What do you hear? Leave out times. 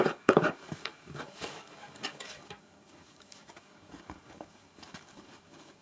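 Handling sounds.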